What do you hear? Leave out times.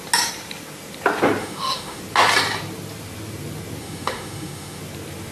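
Metal spoon clinking and knocking against enamel batter bowls as cake batter is scooped and spooned out. About six short, sharp clinks.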